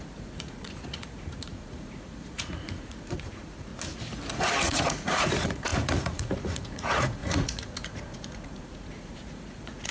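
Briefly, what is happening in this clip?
Plastic clicks and rattles of a laptop keyboard and case being handled.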